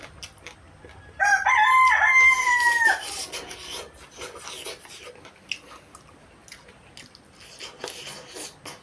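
A rooster crows once about a second in, a loud call lasting under two seconds. Around it come faint clicks and smacks of chewing and eating by hand.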